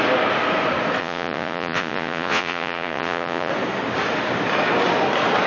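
Ice hockey play in an indoor rink: a steady din of rink noise broken by several sharp knocks and thuds of stick, puck and boards.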